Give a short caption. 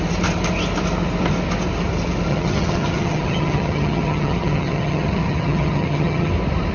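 Automated side-loader garbage truck's engine running steadily with a constant low hum.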